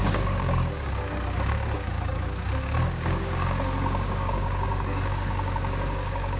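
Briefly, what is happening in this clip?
A heavy engine idling with a steady low rumble.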